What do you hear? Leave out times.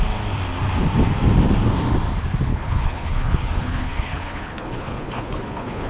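Several performance cars accelerating hard away one after another on a wet road, each engine note climbing and dropping back as it shifts up through the gears, over a hiss of tyres on wet asphalt.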